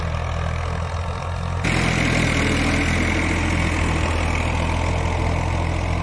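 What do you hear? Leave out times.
Al-Ghazi tractor's diesel engine running steadily under load while pulling a five-furrow plough through the soil.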